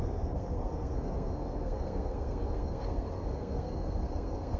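Outdoor night ambience at a rural railroad crossing: a steady low rumble and rushing, with a faint, high chirping that repeats about three times a second.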